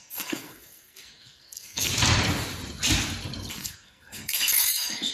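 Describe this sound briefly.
Sesame seeds spooned into the plastic cup of an electric spice grinder, with clicks, knocks and rattling as the cup is handled and fitted onto the base.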